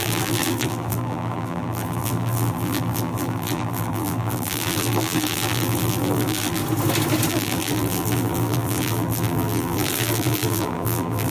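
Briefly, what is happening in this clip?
Roller-type chicken plucking machine running: a steady motor hum, with long stretches of loud rattling, slapping crackle as the spinning rubber fingers strip the feathers from a chicken held against the roller.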